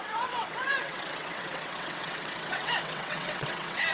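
Outdoor football-pitch ambience: players' shouted calls in the first second over a steady low hum, then a sharp thud of the ball being struck for a shot near the end.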